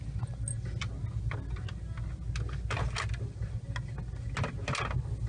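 Scattered plastic clicks and taps as a fake display desk phone's handset is picked up and handled, with louder clusters about two and a half and four and a half seconds in, over a steady low rumble.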